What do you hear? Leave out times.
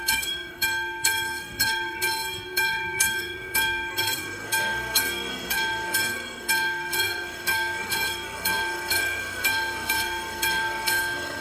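Classic mechanical bell of an AŽD 71 level-crossing signal ringing steadily in quick strikes, warning of an approaching train.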